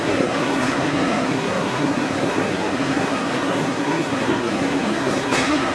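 Steady roar of a glassblowing studio's gas-fired glory holes, furnaces and fans running together: a constant hum under a broad rushing noise. A single short, sharp click near the end.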